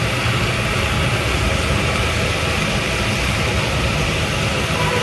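Steady hiss with a low rumble from the gas stove burner flame under the pressure cooker, even and unchanging.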